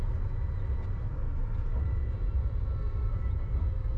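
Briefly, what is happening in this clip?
Uijeongbu Light Rail's rubber-tyred VAL car running on its guideway, heard from inside the car: a steady low running rumble.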